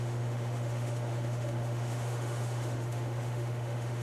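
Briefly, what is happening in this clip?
Aquarium filter running: a steady pouring, trickling rush of water over a constant low hum.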